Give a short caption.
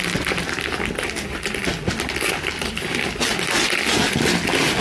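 Gift wrapping crinkling and crumpling as a present is unwrapped.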